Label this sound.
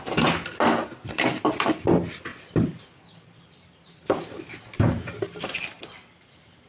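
hand planer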